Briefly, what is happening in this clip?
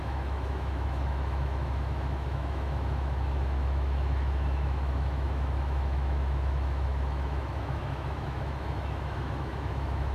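JR Shikoku 1000 series diesel railcar standing at the platform with its engine idling, a steady low hum.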